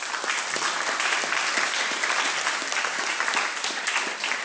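A small roomful of people applauding, a dense patter of many hands clapping that starts abruptly and eases slightly near the end.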